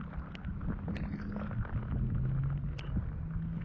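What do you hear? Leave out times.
Wind rumbling on the microphone, under a faint low hum that steps up and down in pitch.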